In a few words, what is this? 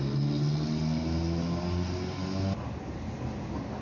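metro train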